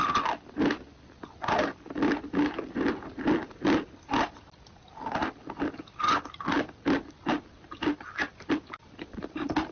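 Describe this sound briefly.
Close-miked chewing and crunching of a dry chalk block, in quick runs of sharp crunches broken by short pauses, with moist mouth sounds as the chalk turns to paste.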